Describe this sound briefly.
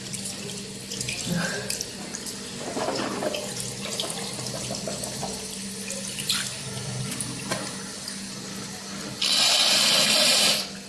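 A person with a cold clearing mucus over a sink.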